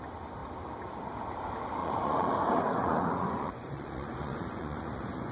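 A road vehicle's noise swells louder over about three seconds, then cuts off abruptly near the middle, leaving a steady rushing noise.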